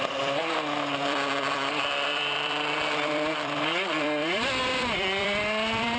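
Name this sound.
motorcycle engine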